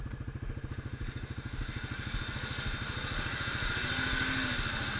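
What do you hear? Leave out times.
ATV engine idling steadily close by, with an even low pulse.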